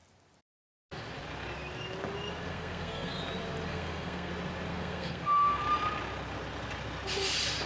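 Diesel dump truck engine running steadily while it unloads sand, starting about a second in, with a short sharp hiss of air about seven and a half seconds in.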